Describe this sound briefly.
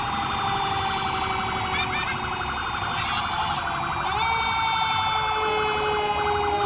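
Fire truck sirens.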